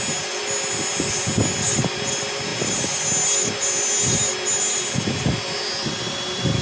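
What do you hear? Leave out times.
Compact trim router running on the ash tabletop.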